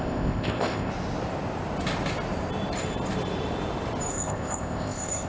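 Hong Kong double-decker tram rolling in along curved street track over steady traffic rumble, with a single knock about half a second in and thin high-pitched squeals in the second half.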